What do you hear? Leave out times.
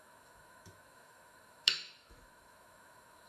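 A plum stone dropped onto a porcelain plate.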